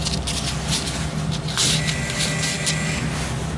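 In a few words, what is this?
foley rustling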